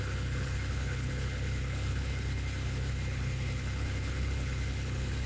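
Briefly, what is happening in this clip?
Audi 3.0T supercharged V6 starting.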